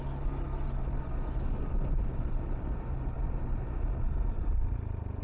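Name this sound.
vehicle engine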